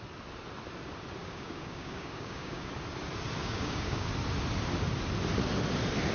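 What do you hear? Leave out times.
Ocean surf rushing, with wind.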